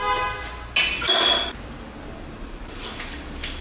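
Steel parts clinking against each other and the vise, one sharp clink about a second in that rings briefly, preceded by a short squeaky tone and followed by a few light taps.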